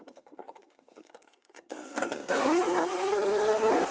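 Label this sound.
engine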